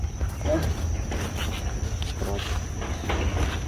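Light footsteps and rustling in dry leaf litter, with a couple of faint, brief voices and a steady high-pitched hum in the background.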